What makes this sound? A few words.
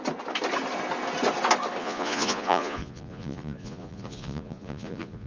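wood handling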